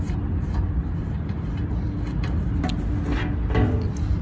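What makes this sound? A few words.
background rumble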